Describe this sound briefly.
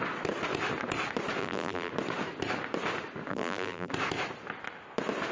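X-CITE Night Ghost compound firework (a multi-shot cake) firing a fast, unbroken run of shots, with dense pops and bangs throughout as the stars burst.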